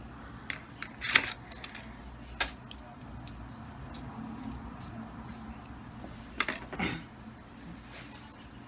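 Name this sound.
plastic packaging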